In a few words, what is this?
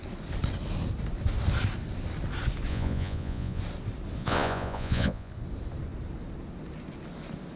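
wind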